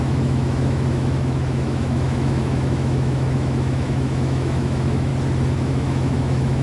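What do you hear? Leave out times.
Passenger ferry's engine running steadily, a loud low hum with a fast even pulsing beneath it, over wind and water noise.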